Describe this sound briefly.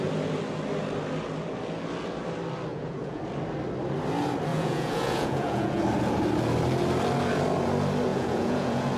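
A field of 358 Modified dirt-track race cars running at speed, their 358-cubic-inch V8 engines loud and continuous.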